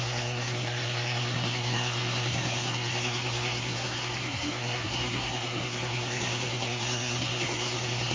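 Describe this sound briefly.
Mahindra 415 DI XP Plus tractor's four-cylinder diesel engine idling steadily.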